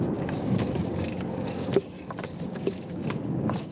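A freshly landed bonito thrashing on a boat's deck: a short rush of noise, then from about halfway in a string of sharp knocks, about two a second, as the fish slaps the deck and its lure clatters.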